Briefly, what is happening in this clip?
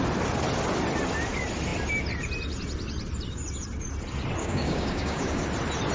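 Background nature ambience.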